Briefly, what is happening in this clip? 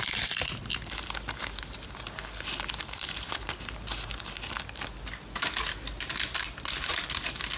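Brown kraft paper and a clear plastic sticker sleeve crinkling and rustling under hands as small stationery items are packed into a paper-filled box.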